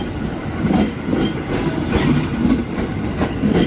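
JR 205 series electric commuter train passing close by: a steady rush of running noise, with a few sharp clacks of the wheels over rail joints at uneven intervals.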